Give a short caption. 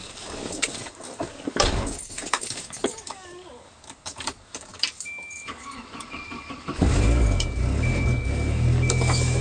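Keys jangling and rustling in the cabin.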